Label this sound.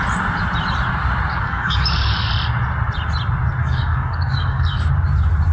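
bird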